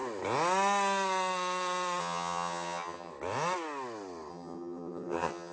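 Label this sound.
chainsaw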